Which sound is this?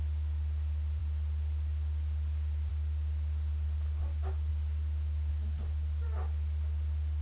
Sound effects > Animals
Cat-flap 6
Subject : A cat flap. it's in between two other doors/cat flaps the cats need to go though. Date YMD : 2025 September 04 In the early morning a bit after 1am. Location : Gergueil 21410 Bourgogne-Franche-Comté Côte-d'Or France. Hardware : DJI Mic 3 TX. Onboard recorder "Original" / raw mode. Weather : Processing : Trimmed and normalised in Audacity.
Gergueil, Cote-dor, cat-flap, pet-door, 21410, France, cat, DJI, door, MIC-3, omni, flap, single-mic, Dji-mic3